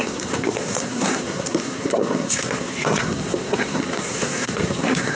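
Close-miked eating of crumbly chocolate ice cream cake: a wooden spoon scooping and scraping, with many irregular crackly clicks of biting and chewing.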